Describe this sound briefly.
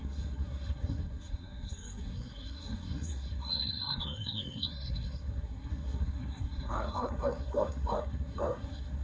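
A dog barking in short runs of two to four barks.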